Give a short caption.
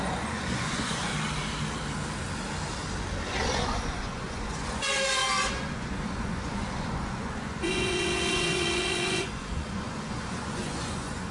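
Road traffic heard from inside a moving car: a steady low rumble of engine and tyres.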